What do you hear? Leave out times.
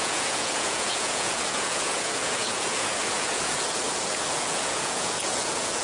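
Steady, even rushing noise.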